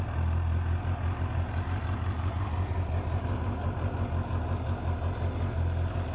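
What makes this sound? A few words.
motorcycle engine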